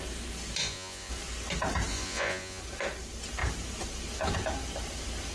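Wooden spoon stirring pork rib pieces with chopped tomato and onion in a pot, giving irregular knocks and scrapes against the pot over a faint steady sizzle as the meat and tomato sauté.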